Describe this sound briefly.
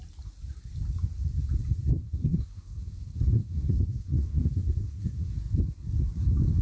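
Wind buffeting the phone's microphone: a low, uneven rumble that rises and falls in gusts.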